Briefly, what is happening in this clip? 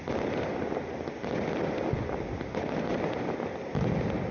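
Aerial fireworks display.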